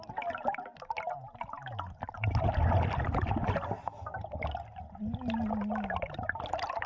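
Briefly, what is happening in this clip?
Underwater sound of a scuba diver's breathing: gurgling, rumbling bubbles from the regulator's exhaust.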